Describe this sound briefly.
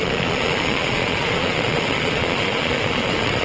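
Steady cockpit noise of a Folland Gnat jet in flight: its Bristol Siddeley Orpheus turbojet running and air rushing past the canopy, an even noise that holds the same level throughout.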